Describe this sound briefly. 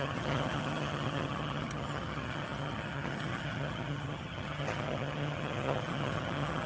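Diesel engines of demolition excavators, a Caterpillar and a smaller tracked machine, running steadily under load, with a few light knocks.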